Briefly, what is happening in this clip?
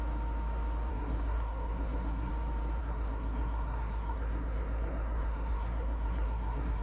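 Universal U650 tractor's four-cylinder diesel engine running steadily under load while pulling a plough, heard from inside the cab. A steady high whine sits over the deep engine rumble.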